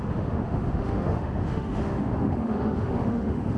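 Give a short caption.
Hong Kong double-decker tram running along its rails, heard from on board: a steady rumble.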